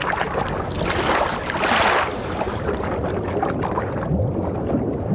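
Rushing water heard underwater: a steady low rumble of flow, with a hiss that swells and fades about one and a half seconds in.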